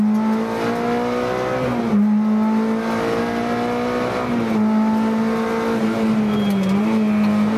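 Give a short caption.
Peugeot 309 rally car's engine heard from inside the cockpit at full stage pace, revving up and dropping back at each gear change.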